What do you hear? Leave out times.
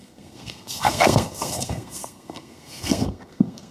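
Tent fabric rustling and scraping as the hard-shell rooftop tent is folded down and the fabric pushed in under its shell, in several short bursts with quiet gaps between.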